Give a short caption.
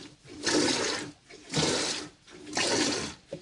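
A goat being milked by hand.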